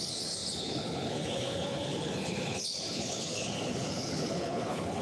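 Go-karts running on the track: a steady loud rolling noise with a high whine that rises and falls.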